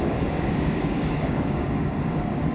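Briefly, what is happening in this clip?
Tobu set 9152, a GTO-VVVF electric train, running through a subway tunnel and heard from inside the car: a steady rumble of wheels on rail, with faint steady tones coming and going.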